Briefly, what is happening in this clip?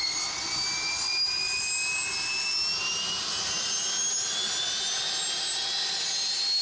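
Cessna Citation II's Pratt & Whitney JT15D turbofan being started: a whine that climbs steadily in pitch as the engine spools up.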